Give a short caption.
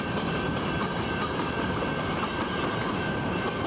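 Freight cars, covered hoppers and tank cars, rolling past with a steady rumble of wheels on rail. A thin, steady high-pitched tone runs over it, and a few sharp clacks come now and then.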